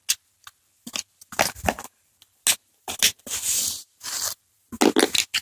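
Clear plastic tackle box and jigs being handled: a string of sharp plastic clicks and knocks with short scraping rustles, bunched into a quick run near the end.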